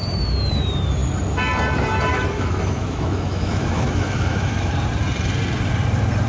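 Steady street traffic rumble, with a vehicle horn honking once for under a second about one and a half seconds in.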